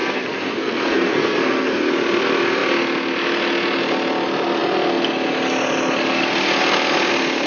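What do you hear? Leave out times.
Honda Gyro Up scooter's 50 cc two-stroke single-cylinder engine idling steadily.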